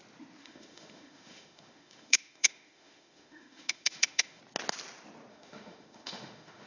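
Soft, muffled hoofbeats of a Friesian horse moving loose on sand arena footing. Over them come a series of sharp clicks: two a moment apart about two seconds in, a quick run of four around four seconds, then a louder crack about four and a half seconds in.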